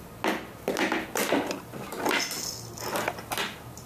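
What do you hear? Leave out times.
A cat crunching a dry treat.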